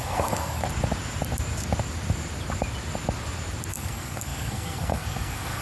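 Outdoor background noise: a steady low rumble with scattered faint clicks and ticks.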